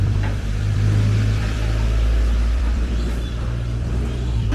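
A steady low rumble, with a straw broom sweeping across a concrete floor. The rumble cuts off suddenly at the end.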